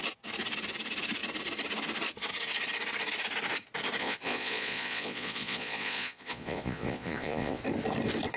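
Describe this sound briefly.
Sandpaper and a small wire brush scrubbing and scraping a small metal handwheel in short back-and-forth strokes, in several cut-together bits.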